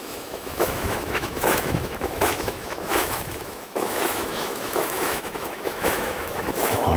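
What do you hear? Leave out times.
Footsteps in snow.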